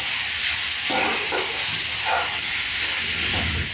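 Grated radish and peas frying in a nonstick pan: a faint, steady sizzle, with a few soft scrapes of a metal spoon stirring in the spice powders.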